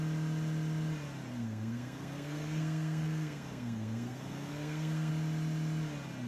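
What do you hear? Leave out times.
Mercedes-Benz C220 CDI Sportcoupe's four-cylinder diesel engine heard at its twin tailpipes: idling.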